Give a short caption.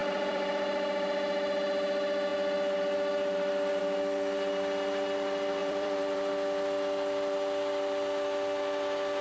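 High-speed router motor of a CNC stair router running at a steady pitch as its bit cuts a groove into a wooden stair stringer: a constant whine that neither rises nor falls.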